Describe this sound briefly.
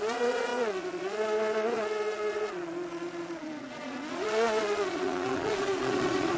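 Multirotor drone's electric motors and propellers whining steadily, the pitch wobbling up and down as the throttle changes.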